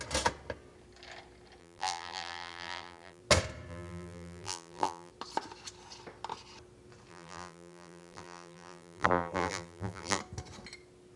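Bagel-making sounds at a kitchen counter: scattered clicks, knocks and clinks from a pop-up toaster, a knife in a plastic cream cheese tub, and a spoon against a glass jar and plate. There is a short scraping spell about two seconds in, a sharp knock about three and a half seconds in followed by a brief low hum, and a cluster of knocks near the end.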